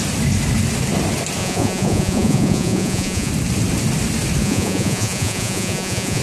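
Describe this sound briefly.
Heavy thunderstorm rain falling steadily.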